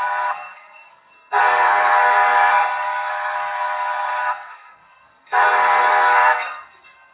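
Wayside horn at a railroad grade crossing sounding the long-long-short-long crossing pattern: the end of one long blast, a long blast of about three seconds, a short blast, and the start of another long blast near the end. It sounds with no train approaching, a false (phantom) activation of the crossing equipment.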